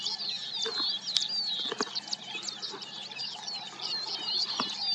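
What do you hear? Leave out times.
Dense chorus of small birds chirping and twittering on and on.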